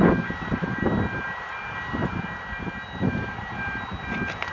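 A distant Isle of Man Railway steam train running past, heard as irregular low rumbling that is loudest at the start. A faint high-pitched tone repeats in short dashes, and there are a few light clicks near the end.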